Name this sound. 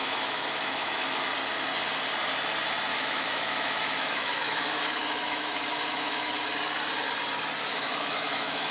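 milling machine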